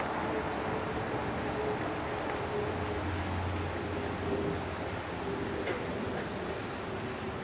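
A steady, high-pitched insect chorus, the continuous trill of crickets.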